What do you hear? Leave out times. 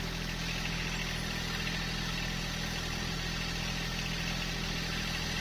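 John Deere 1025R sub-compact tractor's three-cylinder diesel engine running at a steady idle.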